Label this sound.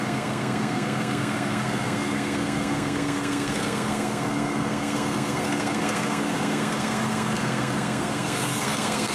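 truck engine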